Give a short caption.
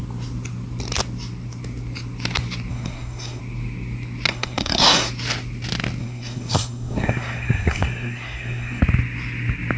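Scattered small clicks and taps from hands handling a smartphone.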